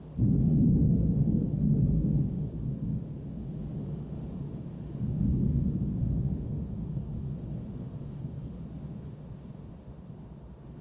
Soundscapes > Nature
STORM-Samsung Galaxy Smartphone, CU Thunder, Booms, Rumbles, Then Heavy Rain Composite Nicholas Judy TDC
Thunderstorm with booms and rumbles, followed by a composite adding heavy rain.